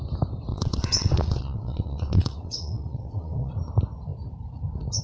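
Small bird chirping: four short, high chirps about a second and a half apart, over low thumps and rustling.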